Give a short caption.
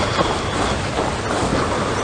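Footsteps walking through dry grass, soft irregular steps over a steady faint hiss.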